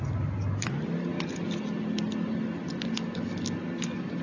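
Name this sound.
slime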